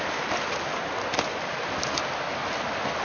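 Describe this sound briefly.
Rustling and scattered light clicks of a small bilge pump and its hoses being handled and carried through dry brush, over a steady outdoor hiss. The pump itself is not running.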